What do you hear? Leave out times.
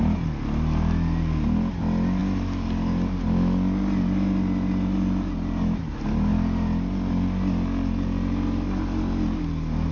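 CF Moto 520L ATV's single-cylinder engine running under throttle while riding, its pitch rising and falling over and over as the throttle is worked.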